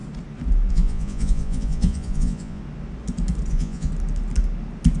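Typing on a computer keyboard: a quick, uneven run of keystrokes with a low rumble underneath.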